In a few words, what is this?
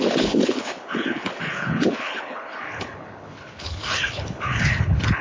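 crow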